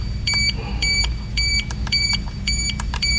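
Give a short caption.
FrSky Taranis X9D Plus radio transmitter beeping.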